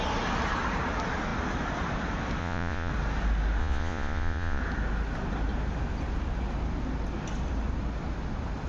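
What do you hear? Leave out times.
Steady vehicle rumble.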